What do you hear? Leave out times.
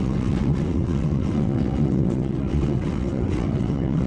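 Driverless rubber-tyred airport shuttle train running steadily through a tunnel, heard from inside the car: a steady rumble with a faint high whine that comes and goes.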